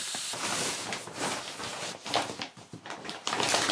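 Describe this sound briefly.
Camping gear being packed by hand: nylon fabric rustling and scraping with many small clicks and knocks, as an inflatable sleeping pad and a backpack are handled.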